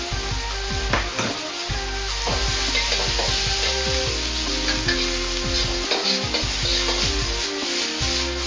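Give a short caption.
Julienned green pepper and bamboo shoots sizzling in hot oil in a wok while a ladle stirs and tosses them, with a few louder scrapes of the ladle against the wok.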